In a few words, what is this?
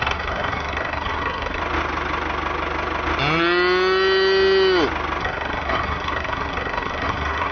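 cow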